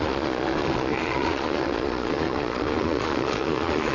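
Steady wind and sea noise around a boat on the open ocean, with a faint steady hum underneath.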